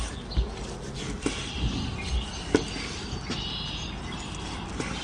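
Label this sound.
knife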